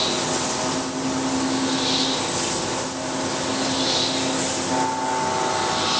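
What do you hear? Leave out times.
Yaskawa industrial robot arm's servo motors whining steadily over machine noise as the arm moves.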